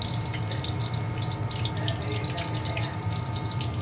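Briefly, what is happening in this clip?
Rice-paper shrimp spring rolls deep-frying in hot oil in a wok: a steady sizzle full of small crackles and pops, over a steady low hum.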